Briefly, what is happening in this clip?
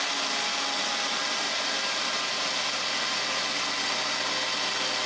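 Electric mixer-grinder running steadily at full speed, grinding roasted flaxseed into powder in its steel jar.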